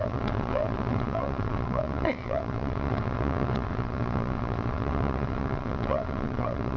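An excited dog whining and yipping in short, rising cries, about one a second, with fewer in the middle, through the truck's rear cab window over the steady drone of the engine and road noise.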